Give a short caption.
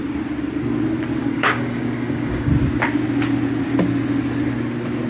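A steady mechanical hum, like a small motor running, with a few sharp knocks scattered through.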